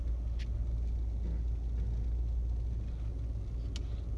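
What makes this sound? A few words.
car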